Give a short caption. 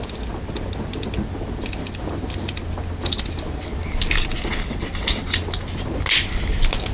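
Leather handcraft sounds.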